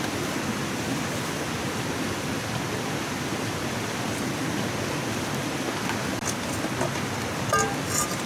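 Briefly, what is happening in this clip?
Steady background hiss with a few sharp clinks of cookware.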